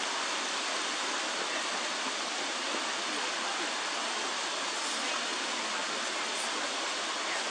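Steady rushing of flowing water, an even hiss-like wash without rhythm.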